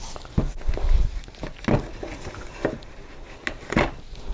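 Cardboard shipping box handled and opened with scissors: irregular knocks, taps and scrapes, with a few sharper clicks about two and four seconds in.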